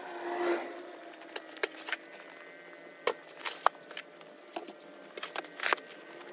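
Snow shovelling: sharp knocks and scrapes of a plastic snow shovel, with a scraping, whooshing swell about half a second in as a load of snow is flung off the blade. A faint steady hum lies underneath.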